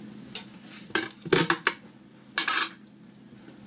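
Kitchen clatter: a few light clinks and knocks of dishes and utensils being handled on a table, with one short rustling scrape about two and a half seconds in.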